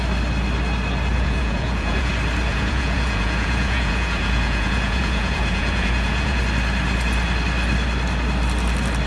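A loud, steady engine rumble, unchanging throughout, under a crowd talking.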